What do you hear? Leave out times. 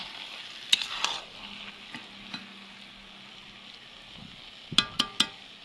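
Chopped leafy greens sizzling in a large black iron wok while a spatula stirs and scrapes them through the pan.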